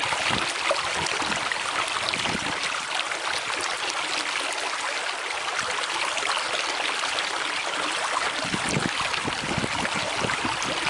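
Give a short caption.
Fast-flowing river water rushing steadily, an even hiss of running water.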